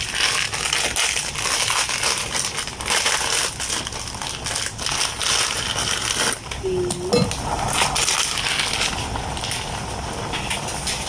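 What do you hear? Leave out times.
Plastic wrappers of Indomie instant-noodle packets crinkling and rustling as they are handled and opened, in irregular fits.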